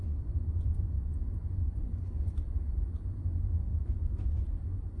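Steady low rumble of a car driving slowly, heard inside the cabin: tyre and road noise.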